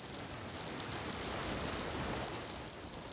Soundscapes > Nature
Crickets chirping on a quiet beach
Crickets are chirping in Cahuita National Park in Costa Rica. In the background, gentle waves are rolling onto the shore. Recorded with an iPhone 12 Pro.
caribbean, cricket, crickets, field-recording, insects, jungle, nature